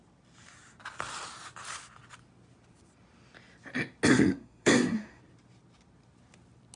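A person coughing: a small cough about four seconds in, then two loud coughs in quick succession, after a second of softer breathy noise earlier on.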